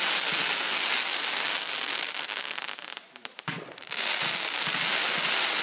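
Fireworks firing in volleys, several sparking tails going up together with a dense crackling hiss. The crackle dies down about three seconds in, and a second volley starts just before four seconds.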